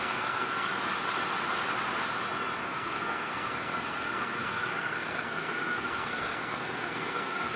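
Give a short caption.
Sodium metal burning in a stream of chlorine gas, making a steady, loud rushing noise with one high whistle-like tone held through it.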